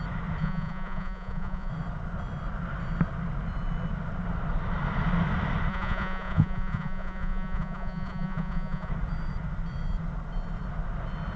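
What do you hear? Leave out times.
Steady low wind rush on the microphone from the airflow in flight.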